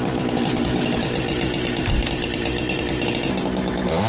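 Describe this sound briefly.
Gas chainsaw revved to full throttle in about six bursts, cutting wood, and dropping back toward idle between them.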